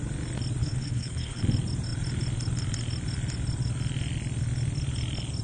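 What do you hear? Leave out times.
Night chorus of crickets and frogs.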